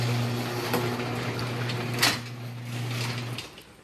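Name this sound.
motor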